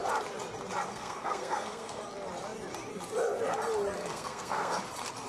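Horses' hooves on a paved street under a crowd's chatter, with several short barks from a dog.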